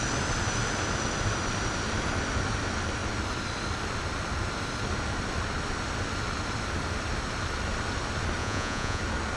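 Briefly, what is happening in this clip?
ParkZone T-28 electric RC plane in flight, heard from a camera mounted on the airframe: the motor and propeller give a steady whine whose pitch wavers slightly, over heavy wind rush on the microphone.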